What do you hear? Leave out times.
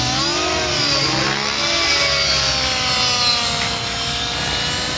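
7HV nitro radio-controlled helicopter flying aerobatics: its glow engine and rotor head run with a whine that swoops up and down in pitch again and again.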